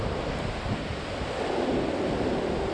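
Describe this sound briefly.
Wind buffeting the microphone over surf washing onto a beach, broken by two abrupt cuts.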